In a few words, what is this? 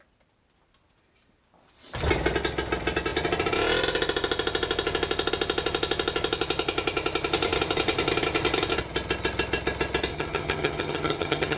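outboard motor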